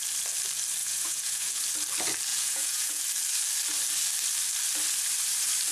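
Chopped onions, garlic, green chillies and curry leaves sizzling in hot oil in a nonstick pan. A wooden spatula stirs them, with short scrapes and taps against the pan; the loudest comes about two seconds in.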